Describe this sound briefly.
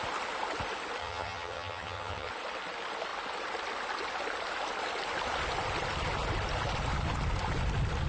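Steady running water, like a stream or trickling water feature, fading in from silence and growing louder.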